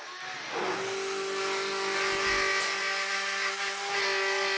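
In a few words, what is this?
immersion blender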